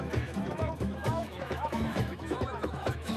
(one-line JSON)
{"title": "15O - Occupy Den Haag, Plein", "date": "2011-10-15 14:00:00", "latitude": "52.08", "longitude": "4.32", "timezone": "Europe/Amsterdam"}